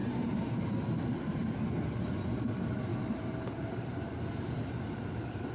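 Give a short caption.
R46 subway train pulling out.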